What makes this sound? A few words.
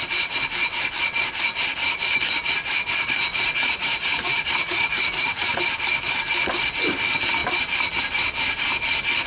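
sandpaper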